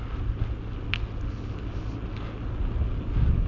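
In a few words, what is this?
bicycle ride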